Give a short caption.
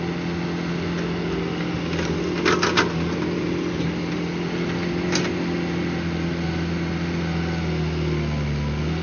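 Caterpillar hydraulic excavator's diesel engine running steadily, its pitch dipping briefly now and then as the hydraulics take load. A few short, sharp knocks stand out above the engine as it loads dirt into a dump truck.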